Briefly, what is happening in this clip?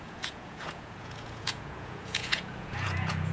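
Small knife peeling the dry, papery skin off red onions: scattered sharp crackling clicks and snicks.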